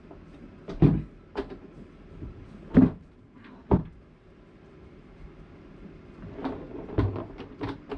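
Wooden knocks and bumps as a wooden seat unit is handled and set back into place. There are single loud knocks in the first half, and a quicker run of smaller knocks a little after the middle.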